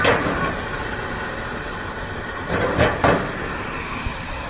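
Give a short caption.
Stir-frying in a wok over a gas burner.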